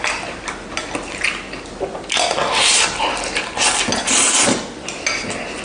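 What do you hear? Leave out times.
Wooden chopsticks clicking and scraping against a ceramic rice bowl and plate while eating rice and braised lamb, in many quick, irregular taps.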